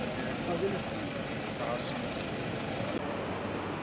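Steady outdoor background noise, a hiss of street sound, with faint indistinct voices.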